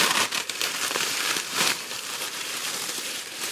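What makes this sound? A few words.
plastic wrap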